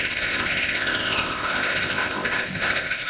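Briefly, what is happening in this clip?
Forage chopper running with green fodder fed into its hopper, its blades cutting the stalks: a steady mechanical chopping noise.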